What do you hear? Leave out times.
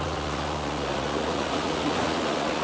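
Sea surf washing onto a pebble shore.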